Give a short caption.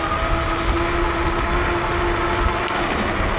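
Electric bike motor whining steadily while riding.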